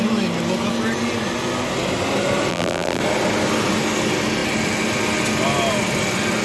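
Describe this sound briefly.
Steady hum of idling vehicle engines or machinery with indistinct voices in the background.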